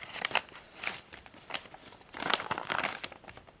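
Paper wrapping handled and unfolded by hand: irregular rustling and crinkling, heaviest a little past halfway.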